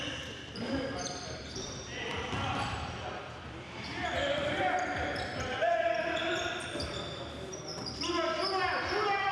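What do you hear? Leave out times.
Live basketball game sound in a gym: a basketball bouncing on the hardwood floor amid players' shouts, echoing in the large hall.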